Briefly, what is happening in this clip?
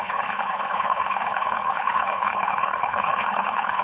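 Boat engine running steadily under way, with water rushing in the wake.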